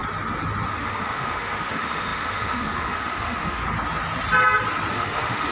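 Road traffic running steadily, with one short vehicle horn toot about four seconds in, the loudest sound.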